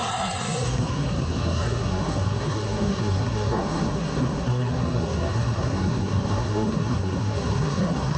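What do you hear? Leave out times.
Large horizontal CNC machining center running: a steady, loud mechanical rumble.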